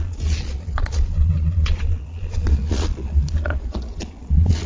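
Uneven low rumble from a phone microphone being swung about, with scattered short clicks and light scrapes.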